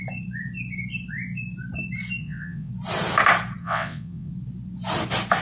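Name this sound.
knife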